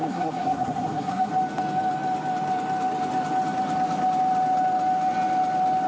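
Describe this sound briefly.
Tissue-paper and napkin folding machines running: a steady high motor whine over dense mechanical clatter.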